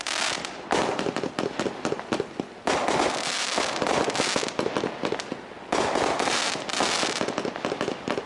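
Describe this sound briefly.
Diamond Fireworks Imperial 142-shot barrage cake firing.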